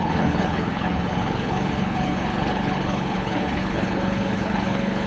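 Small all-terrain vehicle engine running steadily at an even pitch.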